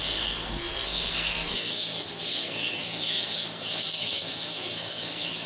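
Small aviary finches chirping with short, repeated high calls. A low background hum stops suddenly about two seconds in.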